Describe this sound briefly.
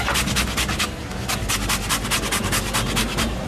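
Santol flesh being grated on a handheld metal cheese grater.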